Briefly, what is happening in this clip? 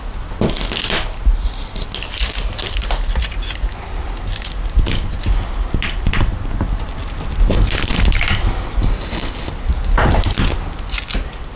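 Used paper waxing strips crinkling and rustling as they are handled and cut with scissors, in irregular sharp crackles and snips.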